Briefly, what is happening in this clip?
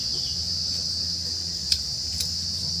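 Chickens clucking with a rooster crowing.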